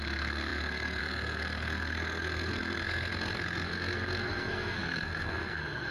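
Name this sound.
kart engine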